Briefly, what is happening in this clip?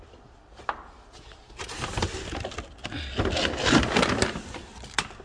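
Plastic bags being handled, rustling and crinkling.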